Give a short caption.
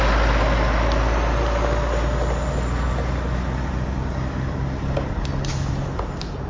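Heavy truck engine running steadily with a deep rumble and a thin high whine.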